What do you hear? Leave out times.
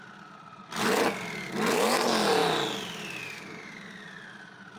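Twin-turbocharged C8 Corvette V8 idling fast just after start-up.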